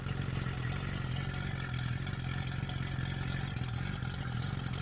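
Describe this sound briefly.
Chrysler 105 hp two-stroke outboard motor running steadily at idle.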